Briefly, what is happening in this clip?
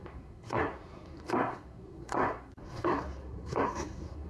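Kitchen knife slicing a green pepper on a cutting board.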